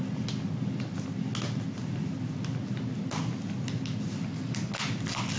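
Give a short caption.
A yellow paper card envelope being torn open and crinkled by hand.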